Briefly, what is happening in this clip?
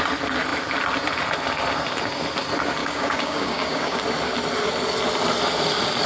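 Model OO diesel locomotive, a Hornby RailRoad Class 31, running under analog DC with no sound decoder fitted: a steady whirr from its motor bogie, with wheels clicking over rail joints and pointwork.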